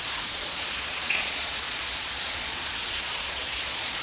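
Steady, even hiss with one faint tap a little over a second in.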